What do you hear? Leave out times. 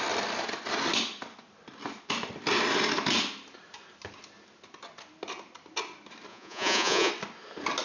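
Utility knife slicing through packing tape on a cardboard box.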